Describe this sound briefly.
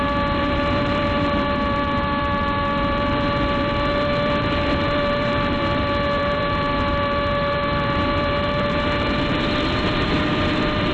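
Electric motor and propeller of a ParkZone Striker RC flying wing heard from its onboard camera: a steady high whine with several overtones, under gusting wind rush on the microphone.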